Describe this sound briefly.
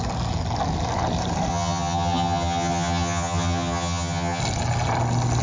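1997 Lionel Santa Fe Warbonnet O-27 toy train running around its track: the electric motor whirs and the wheels rumble on the tubular steel rails, with a steady low hum underneath.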